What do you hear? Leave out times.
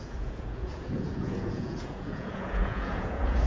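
Town street ambience: a car running close by with a steady low rumble.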